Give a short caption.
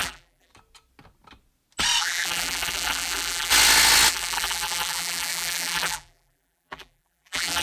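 Milwaukee 1/4-inch cordless impact driver hammering long screws into a log, one after another.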